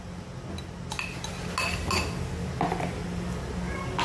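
A utensil clinking against a mixing bowl, about five light, separate clinks spread over a few seconds, as fruit juice extract is added to a soap mixture.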